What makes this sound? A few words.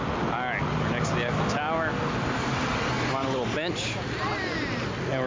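street traffic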